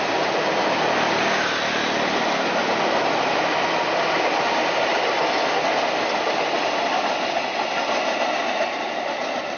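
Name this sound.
train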